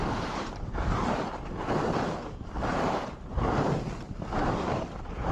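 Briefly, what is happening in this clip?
Skis sliding over snow in quick linked turns.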